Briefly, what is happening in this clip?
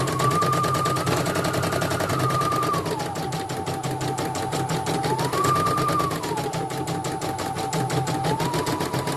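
CNY E900 embroidery machine stitching.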